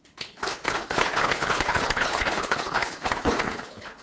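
Audience applauding. It builds about half a second in and begins to fade near the end.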